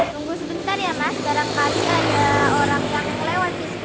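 A road vehicle passing, its low engine hum strongest in the second half, with short, bending, voice-like calls over it.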